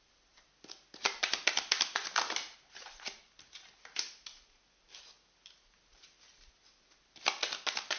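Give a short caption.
A deck of oracle cards shuffled by hand in four bursts of rapid papery clicking.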